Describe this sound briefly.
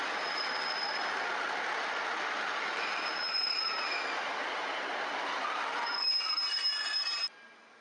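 Passenger trains running along the platform.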